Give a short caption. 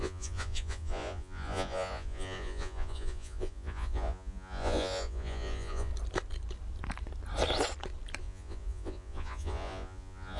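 Close-miked eating sounds: spoonfuls of a soft, wet dish taken in and chewed.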